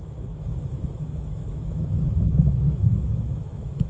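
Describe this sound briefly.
Muffled low rumble of pond water heard through a submerged microphone, swelling and easing, with a few faint clicks.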